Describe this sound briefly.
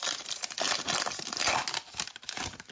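Foil trading-card pack torn open by hand.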